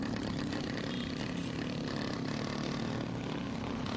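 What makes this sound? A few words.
motorcycle engine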